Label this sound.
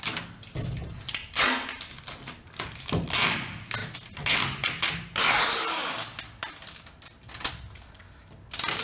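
adhesive tape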